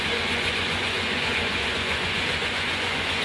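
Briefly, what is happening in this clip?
Cattlekit silage round baler and film wrapper, driven by an electric motor, running steadily as it wraps a round bale in film.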